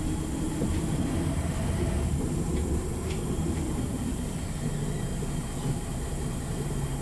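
MAN NG 313 articulated low-floor city bus driving, its diesel engine and drivetrain heard from inside the passenger cabin as a steady low drone.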